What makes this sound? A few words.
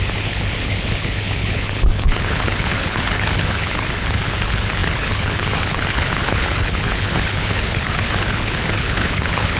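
film soundtrack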